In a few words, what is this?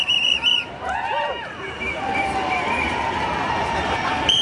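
whistle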